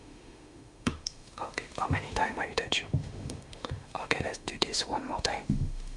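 Close-up ASMR whispering into the microphone, with sharp mouth or tapping clicks among it. It starts with a single click about a second in and runs until just before the end.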